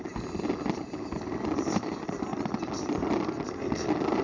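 Fireworks display: a dense, continuous crackling and popping of bursting shells, with one sharp crack near the end.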